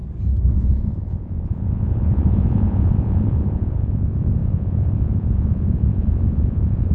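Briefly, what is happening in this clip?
Car cabin noise while driving: a steady low rumble of engine and tyres on the road.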